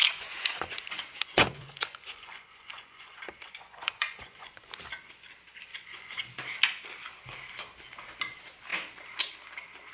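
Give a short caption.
Metal spoon clinking and scraping in a soup bowl of pozole: a string of short, irregular clicks as it is dipped and stirred.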